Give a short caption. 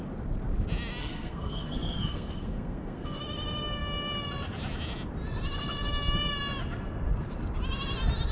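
Small livestock bleating.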